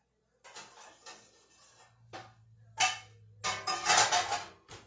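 Metal baking pans clattering and scraping as they are pulled out of an oven and handled, in several separate bursts with the loudest clatter about four seconds in. A faint low hum runs underneath from about two seconds in.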